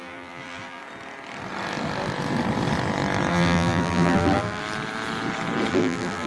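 Engine and propeller of a large radio-controlled scale WW1 biplane flying past low: the engine note grows louder over a couple of seconds, then drops in pitch as the plane passes about four seconds in.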